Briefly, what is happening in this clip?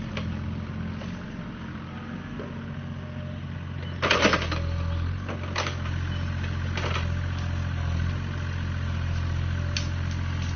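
Yanmar ViO35 mini excavator's diesel engine running steadily while its bucket tears out brush, with branches rustling and a scatter of sharp cracks and snaps.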